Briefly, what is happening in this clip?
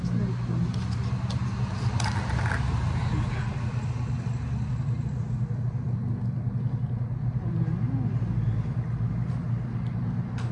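A steady low mechanical hum, like a motor running, throughout, with a few light plastic clicks as a plastic gelatin cup's lid is picked at and worked open.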